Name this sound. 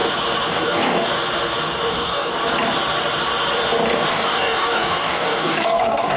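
cordless drill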